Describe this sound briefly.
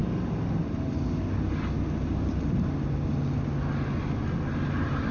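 A 1998 Chevy Silverado dually's 6.5-litre diesel V8 revving up and down as the heavy truck is slid around on snow, heard loud from inside the cab.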